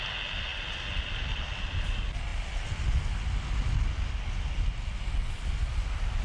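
Steady low rumble of a jet airliner on final approach, mixed with wind on the microphone. A steady high hiss runs through the first two seconds or so and cuts off abruptly.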